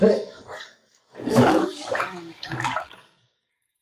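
Water splashing heavily in a filled bathtub for about two seconds as a clothed person goes into the water; it stops suddenly.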